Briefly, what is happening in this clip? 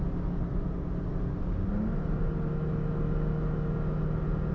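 Toyota Tacoma's engine heard from inside the cab as a steady drone over road noise, pulling hard in third gear up a long grade while towing a travel trailer.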